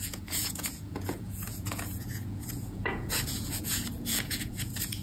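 Paper banknotes being handled and slid into a small paper cash envelope: faint, scattered rustling with one sharper click about three seconds in.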